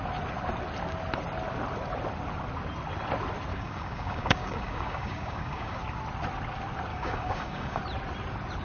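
Canal water current flowing steadily. Faint high chirps recur throughout, and there is a single sharp click about four seconds in.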